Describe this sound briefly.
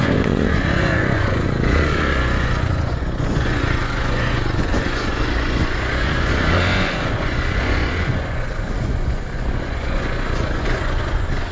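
Hero Xpulse 4V motorcycle's single-cylinder engine running as the bike is ridden off-road, its note swelling and easing with the throttle.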